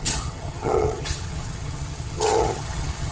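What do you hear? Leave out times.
Wind rumbling on the phone microphone.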